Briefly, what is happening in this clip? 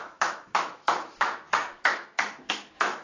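Irregular heavy thumps and bangs of something being bashed against the floor.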